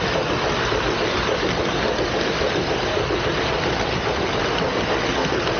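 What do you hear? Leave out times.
Model train running on a layout track, heard from a car riding in the train: a steady rolling noise of wheels and running gear on the rails.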